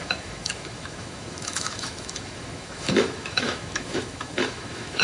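A person chewing a mouthful of food close to the microphone, with faint wet mouth clicks. A sharp click comes near the end.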